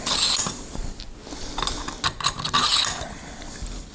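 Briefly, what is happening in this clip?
Light clicks and scrapes of small metal parts being handled and fitted by hand on a Pharos hand coffee grinder's frame.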